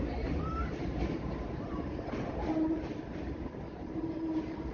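Mumbai suburban local electric train running, heard from on board: a steady rumble with the wheels clattering over rail joints, and a low hum that comes and goes twice.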